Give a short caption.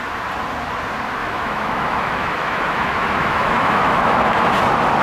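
A vehicle approaching, its steady running noise growing gradually louder.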